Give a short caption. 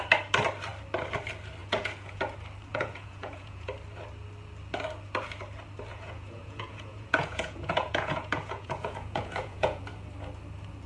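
Wire whisk scraping and tapping against a plastic tub and a foil baking tray as thick banana cake batter is scraped out into the tray: irregular clicks and scrapes in clusters, over a steady low hum.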